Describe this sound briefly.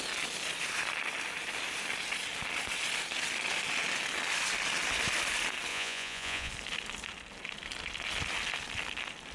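Continuous crackling and crunching of icy snow and slush on a road surface, with irregular sharper cracks and a few short lulls.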